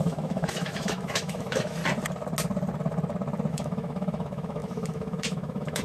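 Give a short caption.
A steady low drone runs throughout, with scattered sharp clicks and clinks as a tin can of candle wax is handled and set down on the metal top of a wood burner.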